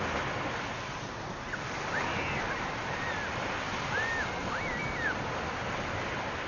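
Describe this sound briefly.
Sea surf breaking on a shore.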